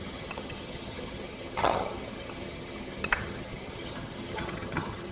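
A wooden spatula scraping and tapping in a non-stick pan as crumbled mawa (khoya) is dropped in and stirred, over a faint steady hiss. There is a soft scrape about two seconds in, a light click a little later, and louder scrapes and knocks near the end.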